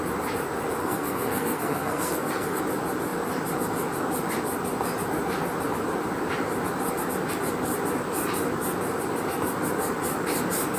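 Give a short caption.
Colour pencil scratching on paper in quick back-and-forth shading strokes, faint over a steady hiss.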